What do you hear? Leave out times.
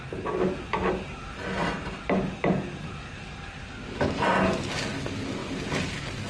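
Slotted spatula scraping and tapping in a frying pan as a pancake is worked loose and flipped.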